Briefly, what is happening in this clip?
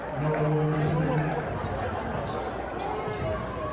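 Basketball play on a hardwood court.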